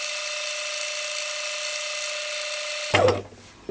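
Bernina 1008 sewing machine running at a steady speed, sewing a decorative stitch through denim with an even motor whine. The whine cuts off suddenly about two and a half seconds in, followed by a short thump.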